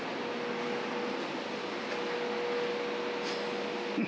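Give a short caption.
Steady rushing noise with a low hum in a small cinder-block restroom.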